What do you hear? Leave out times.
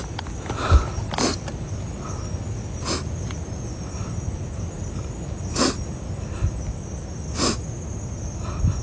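A steady high chorus of night insects.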